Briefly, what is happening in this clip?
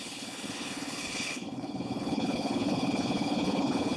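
Electric wheelbarrow air compressor running, its motor turning the belt-driven pump with a steady hum.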